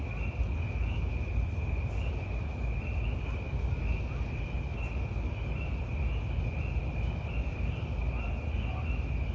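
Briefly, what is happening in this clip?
Crickets chirping, a faint steady pulsing trill, over a low background rumble.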